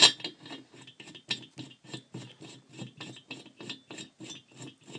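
Piston stop being screwed by hand into the spark-plug hole of a moped's aluminium cylinder head: a steady run of short scraping metal clicks, about four a second, a little louder at the start.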